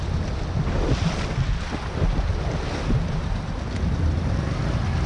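ATV wading through a shallow river crossing: engine running under steady splashing and rushing water, with wind rumbling on the microphone.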